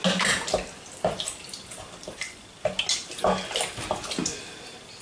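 Water poured into the Instant Pot's inner pot of soup in several short splashes, with light knocks between them.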